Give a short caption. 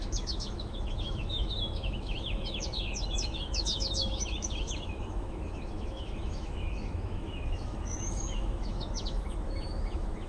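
Small songbird singing outdoors.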